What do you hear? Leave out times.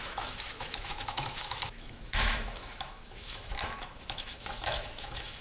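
Steel tools clicking and scraping on the rusty receiver of an old airgun as a screwdriver bit works at its seized screws, with a few sharp knocks.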